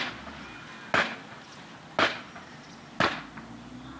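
Four sharp blows struck into the ground, evenly spaced about a second apart, each cutting off quickly, hitting the earth to send vibration through the soil.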